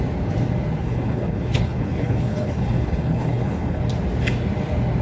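Steady low droning background hum of a large dining hall, with two faint clicks, one about two seconds in and one about four and a half seconds in.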